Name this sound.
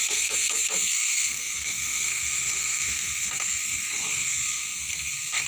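frying vegetables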